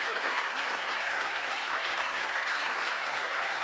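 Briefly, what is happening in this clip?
A large audience applauding.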